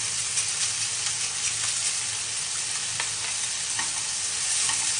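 Chopped spinach and onion sizzling in olive oil in a frying pan as the spinach wilts, a steady hiss with a few faint clicks.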